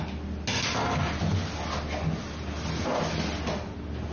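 A cardboard appliance box being opened by hand: scraping and rustling of cardboard, with a sharp scrape under a second in and another about three seconds in.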